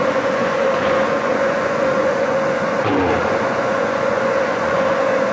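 Steady rushing noise and hum of an indoor ice arena, with a single knock from play on the ice a little over two and a half seconds in.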